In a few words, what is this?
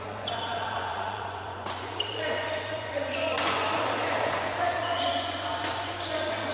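badminton racket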